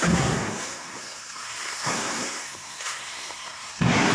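Heavy woven sacks of candlenuts being thrown down onto a stack: three dull thuds, each with a short rustling tail. They come near the start, about two seconds in, and near the end, the first and last the loudest.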